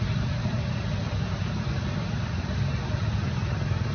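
Steady low rumble of an engine running, holding even throughout.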